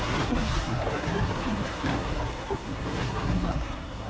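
Wind buffeting the microphone on an open boat, over the wash of choppy sea water.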